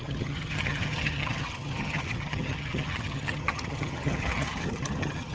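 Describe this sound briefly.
Mountain bike riding along a singletrack trail, heard through the action camera's microphone: wind buffeting the mic as a steady low rumble, with scattered clicks and rattles from the tyres and the bike.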